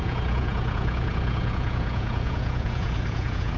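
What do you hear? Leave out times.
Old tow truck's engine idling steadily, a continuous low drone.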